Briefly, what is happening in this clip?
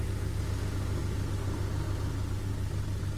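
Gizmos TG910 twin-tub portable washing machine spinning a load, its spin motor giving a steady hum while spun-out water rushes from the drain hose.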